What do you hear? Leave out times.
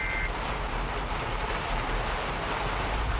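Heavy downpour falling on a car's roof and windshield, heard from inside the cabin as a steady, loud hiss.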